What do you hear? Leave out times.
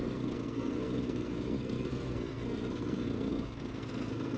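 Off-road vehicle engine running on a trail.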